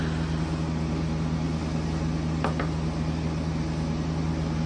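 Steady low machine hum with several even tones, and two light clicks close together a little past the middle.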